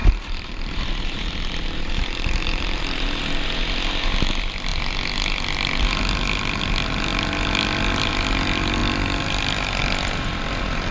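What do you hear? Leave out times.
Dirt bike engine running under throttle while riding a gravel road, its pitch rising and falling with the throttle, and wind rushing over the microphone.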